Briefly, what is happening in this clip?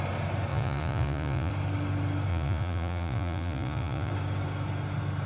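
Motor grader's diesel engine running steadily under load as its blade pushes and spreads gravel.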